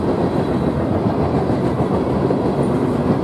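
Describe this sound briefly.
Freight train cars rolling past at speed: a steady, loud rumble of steel wheels on the rails.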